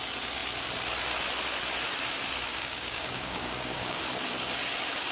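Kärcher K7 pressure washer spraying: a loud, steady hiss of the water jet blasting flaking paint and grime off the trailer's frame, over the steady hum of the washer's motor and pump.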